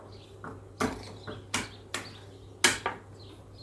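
Kitchen knife chopping on a wooden cutting board: a handful of sharp knocks, the four loudest coming between about one and three seconds in, with lighter taps between them.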